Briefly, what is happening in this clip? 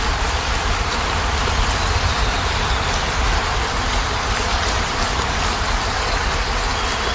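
Heavy rain falling steadily.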